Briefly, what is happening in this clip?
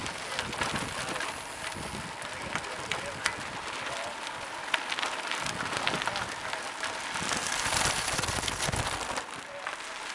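Bicycle tyres crackling over a gravel and dirt road, a steady stream of small clicks and grit noise.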